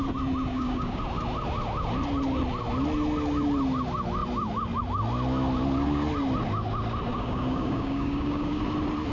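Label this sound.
police siren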